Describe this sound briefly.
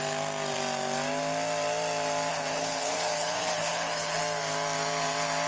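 Pulling tractor's engine at high revs, hauling a weight-transfer sled down the track.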